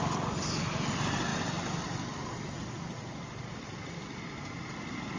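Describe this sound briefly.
Steady outdoor background of road traffic.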